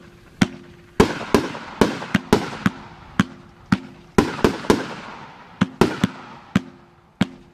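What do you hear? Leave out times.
The 'American Heart' consumer fireworks cake firing.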